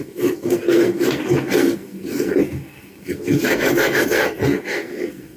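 Large kitchen knife sawing back and forth through raw beef against a wooden cutting board. The quick, irregular strokes come in two runs, with a short pause a little before halfway.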